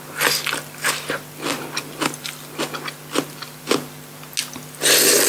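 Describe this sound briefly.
Close-miked eating sounds of a person biting and chewing blue crab papaya salad: many short, crisp crunches.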